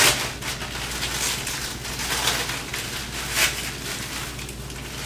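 Plastic zip-top bag crinkling and rustling as it is handled, starting abruptly with a sharp crackle and going on unevenly with a few louder crinkles.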